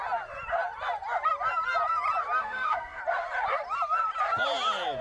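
Sled dogs yelping, yipping and barking in a constant overlapping chorus, the eager clamour of a team held at the start line during the countdown.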